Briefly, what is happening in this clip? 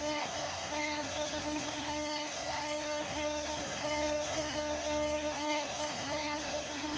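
CNC router spindle running at high speed with a steady whine while its bit carves a relief pattern into a wooden panel.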